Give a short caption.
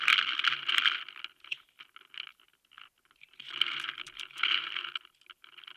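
Paintball marker firing.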